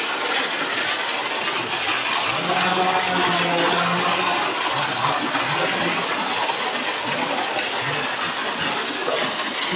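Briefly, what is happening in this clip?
Water gushing steadily from an inlet jet into a shallow pool that is still being filled, a constant splashing rush.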